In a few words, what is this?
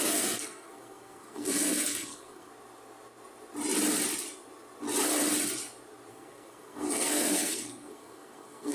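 sewing machine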